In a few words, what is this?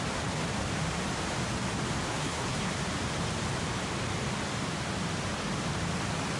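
waterfall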